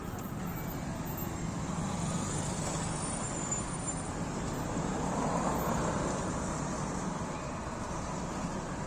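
Steady background road traffic noise, with a vehicle passing and swelling louder about halfway through.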